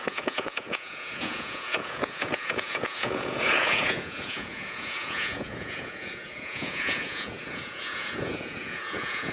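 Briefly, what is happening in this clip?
Thermite rail-welding gear at work at a rail joint: a steady roaring hiss of running machinery.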